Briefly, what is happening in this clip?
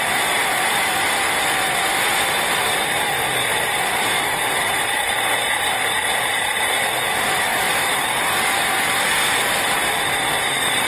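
Sprint car's V8 engine running at racing speed, heard from the open cockpit: loud and steady, its pitch rising and falling only slightly.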